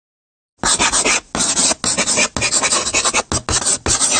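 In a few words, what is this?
pen writing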